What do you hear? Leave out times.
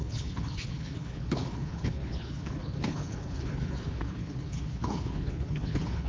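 Tennis rally.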